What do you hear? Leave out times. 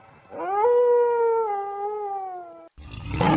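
A dog barks three short times. After a short pause a coyote gives three long howls that waver and glide in pitch.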